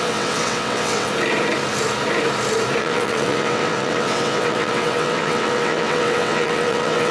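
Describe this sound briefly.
Drill press running steadily with a plug cutter boring into a wooden board, cutting plugs for a guitar bridge-plate repair. The cutter's scraping and rasping rise and fall over the steady motor hum as each plug is cut.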